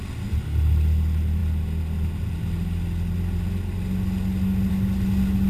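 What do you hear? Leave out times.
Motorboat engine running under way, with water rushing past the hull and wind on the microphone.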